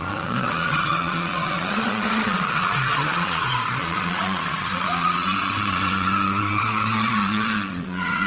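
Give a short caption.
Mostly stock automatic, open-diff BMW E46 drifting.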